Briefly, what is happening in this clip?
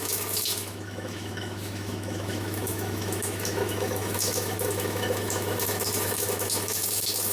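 Three-way kitchen tap running into a sink: first a thin stream of filtered osmosis water.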